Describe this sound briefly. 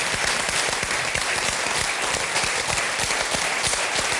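Audience applauding: dense, steady clapping from many hands at the close of a stage recitation.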